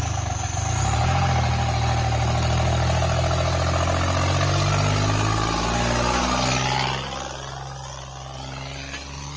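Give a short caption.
John Deere 5050D diesel tractor engine running hard, puffing black smoke, growing louder as it comes closer.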